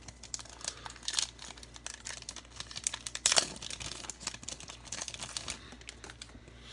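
Crinkling and rustling of a trading-card pack wrapper and a stack of baseball cards being handled: irregular crackles and clicks, with a sharper crackle about three seconds in.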